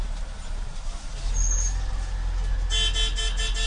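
Inside an Orion VII CNG city bus: the engine's low, steady rumble, with a rapid pulsing beep lasting about a second near the end.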